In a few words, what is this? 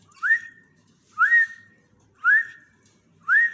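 whistling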